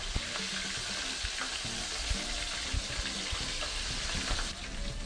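Hot oil sizzling steadily around flour-coated chicken drumsticks shallow-frying in a pan, with the oil brought to about 180 °C. The sizzle is dense and even, then drops off somewhat about four and a half seconds in.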